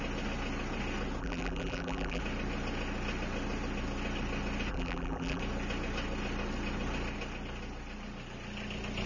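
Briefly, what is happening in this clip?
Mitsubishi L300 pickup running in third gear with its jacked-up rear wheel driven off the ground: a steady drone of engine and drivetrain, run so that any rumble from a worn rear wheel bearing or differential can be heard.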